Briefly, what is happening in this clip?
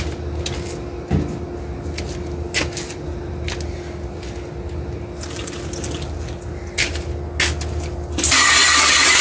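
Trigger spray bottle squirting cleaner onto a window air conditioner's case in many short squirts, over a steady low hum.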